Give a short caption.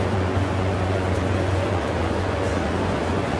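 Refrigeration condensing units for a dairy's bulk milk tank running: a steady, loud machine hum with a strong low drone.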